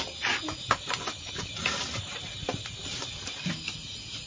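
A scatter of faint, sharp clicks and light taps over the first few seconds, then only a faint steady hiss.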